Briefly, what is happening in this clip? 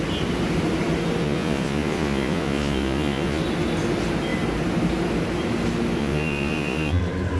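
A heavy vehicle runs close by in a crowded transit station, a loud steady rumble.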